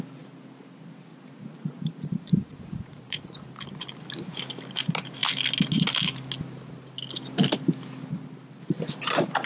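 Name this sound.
fish handling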